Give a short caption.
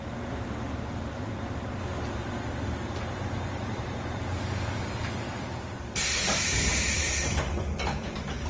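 JR 113-series electric train car standing at a station with a steady low hum.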